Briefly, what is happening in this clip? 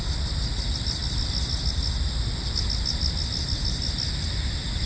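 A chorus of crickets and other insects chirring: a fast pulsing trill and a steady high-pitched tone that both run on without a break, over a steady low background hum.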